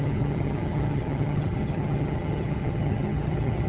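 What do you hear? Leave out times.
Cabin noise of a Boeing 787-9 rolling out on the runway just after touchdown.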